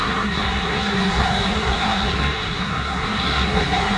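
Paramotor engine running at a steady pitch, heard up close in flight.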